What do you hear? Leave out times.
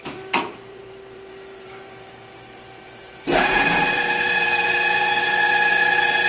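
Automatic facing and centre-drilling machine.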